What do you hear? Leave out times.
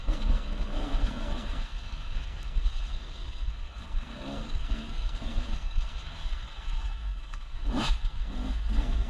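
Honda CR125 two-stroke dirt bike engine revving up and down as it is ridden over a rough dirt trail, with heavy wind rumble on the helmet microphone.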